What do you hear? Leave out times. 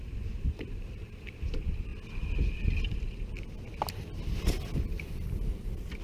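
Wind buffeting the microphone, a heavy, uneven low rumble.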